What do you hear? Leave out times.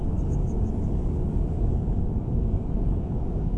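Steady low rumble of a car's road and engine noise while driving.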